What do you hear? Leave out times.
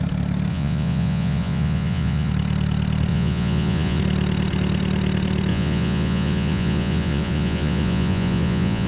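1942 Allis-Chalmers Model C tractor's four-cylinder engine idling steadily.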